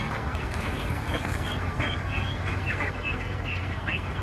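A flock of ducks calling while being fed: many short, quick high chirps mixed with brief quacks, over a steady low rumble.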